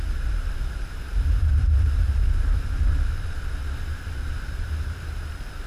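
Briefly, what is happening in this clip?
Wind buffeting the camera's microphone.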